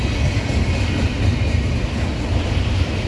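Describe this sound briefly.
Double-stack intermodal freight cars rolling past with a steady low rumble.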